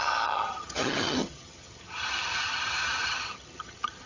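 Two short, sharp breaths through the nose or mouth, then one long, steady sniff lasting over a second as a man smells a glass of beer.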